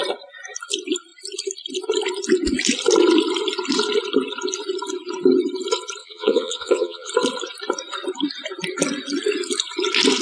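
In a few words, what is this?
sink tap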